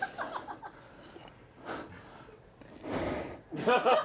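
Performers' breath and vocal noises: short voiced sounds at the start, a loud breathy gasp about three seconds in, then voices rising again near the end.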